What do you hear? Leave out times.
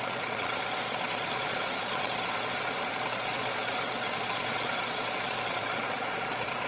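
Metal lathe running steadily, its motor and gearing whirring with a fixed hum, while taking a light finishing cut on a hardened steel bolt head turned off-centre.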